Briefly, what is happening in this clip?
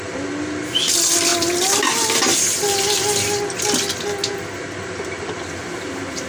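Winter melon sizzling in a stainless steel wok as a wooden spatula stirs it.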